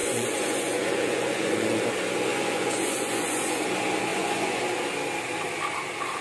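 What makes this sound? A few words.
metal scraping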